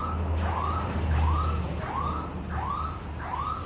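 A short high chirp that rises and falls in pitch, repeating steadily about twice a second, over a steady low hum.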